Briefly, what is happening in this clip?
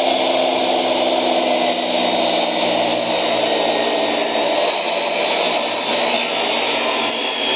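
10-inch sliding miter saw (TNT TSC-1018L) running at full speed, its blade cutting a long crosscut through a wide wooden board as the head is pushed all the way along its slide rails. The motor whine is steady, with the rasp of the blade in the wood.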